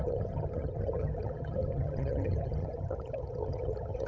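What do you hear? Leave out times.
Steady rush and gurgle of river water.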